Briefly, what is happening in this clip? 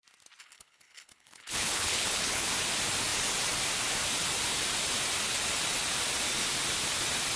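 Belt grinder with a coarse 24-grit belt grinding a steel bar, grinding a raised ridge down to flatten it.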